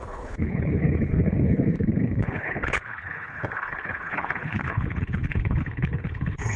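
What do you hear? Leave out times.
Motorcycle engine running while riding, under a steady rushing noise.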